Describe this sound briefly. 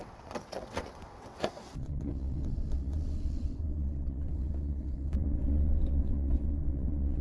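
Keys jangling and sharp clicks at a car door's lock and handle.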